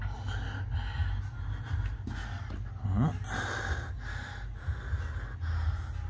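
Breathing close to the microphone over a steady low rumble, with a brief rising vocal sound about three seconds in.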